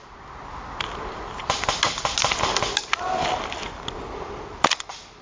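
Airsoft gunfire with BBs striking close cover: a sharp crack at the start and a louder one about four and a half seconds in, with a scatter of irregular clicks and taps about one and a half to two and a half seconds in.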